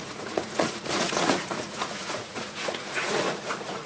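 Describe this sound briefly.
A dachshund nosing and snuffling about the floor.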